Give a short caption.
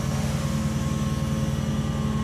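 Small quadcopter drone (Zuhafa 720P foldable) flying, its motors and propellers buzzing steadily with several held tones over a steady low hum. A few faint short clicks come through now and then.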